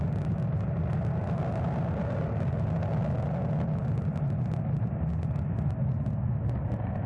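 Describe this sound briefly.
B-1 bomber's four afterburning turbofan engines at full power on the takeoff roll.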